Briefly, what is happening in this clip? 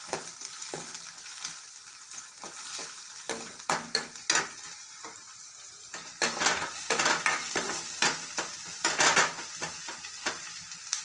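Chopped onions sizzling as they fry in hot oil in a pan.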